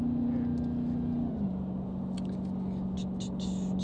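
Dodge Challenger SRT Demon's supercharged V8 heard from inside the cabin while driving: a steady drone that steps down in pitch about one and a half seconds in and again at the very end as the engine speed drops. Faint ticks and rustles come in the second half.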